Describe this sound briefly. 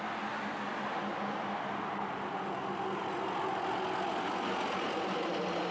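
Road traffic on a town street.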